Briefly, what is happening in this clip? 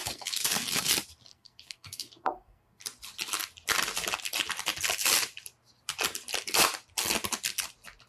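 Plastic snack wrappers crinkling and being torn open by gloved hands, in three long stretches of rustling with short pauses between them.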